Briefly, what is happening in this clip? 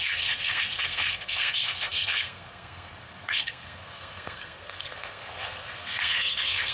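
Chalk scratching and rubbing on a chalkboard as words are written, in two spells with a pause between them and a single sharp tap in the pause.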